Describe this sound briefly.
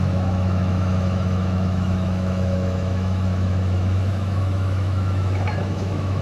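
JCB tracked excavator's diesel engine running steadily under working load as the arm and bucket dig.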